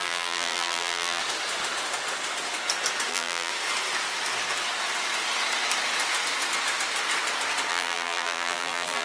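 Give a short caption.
O-gauge K-Line toy train running on three-rail tubular steel track: a steady rolling rumble from the wheels and electric motor, with light clicking over the rail joints.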